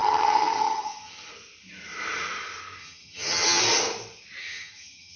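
A man's three loud, forceful breaths, each about a second long and hissing through the mouth or nose, taken while he psyches up before a heavy deadlift.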